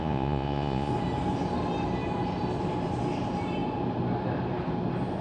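Interior sound of a CSR Zhuzhou 'AMY' light rail car as it runs slowly along a station platform and comes to a stop: a steady rumble of the running gear with a steady high whine held throughout.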